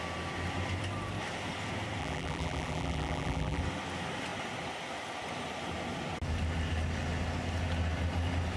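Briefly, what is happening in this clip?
Heavy diesel earthmoving machinery running, with a deep, steady engine drone.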